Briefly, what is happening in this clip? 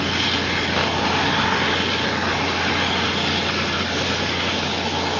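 CLAAS self-propelled forage harvester running steadily as it chops maize, a continuous drone of engine and chopping gear.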